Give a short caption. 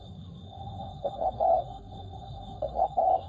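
Spotted dove cooing.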